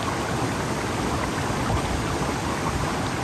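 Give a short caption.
Steady rushing noise like flowing water.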